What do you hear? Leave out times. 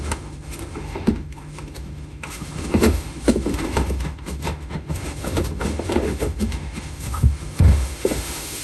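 Handling noise from fitting a plastic push-fit SureStop valve onto 15 mm copper water pipe: scattered knocks, clicks and rustling.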